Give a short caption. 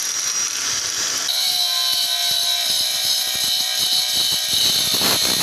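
Electric angle grinder running at full speed with its abrasive disc grinding rust off a steel pipe: a steady high whine over rasping grinding noise.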